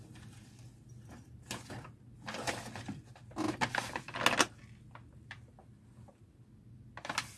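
Packaging rustling and crinkling in several short bursts as a parcel is handled for unboxing, with a few light clicks in between.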